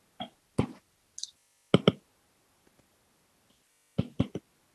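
Taps on a tablet touchscreen while keys are pressed on an on-screen graphing calculator: about eight short, sharp taps at uneven spacing, with a pause of about two seconds in the middle.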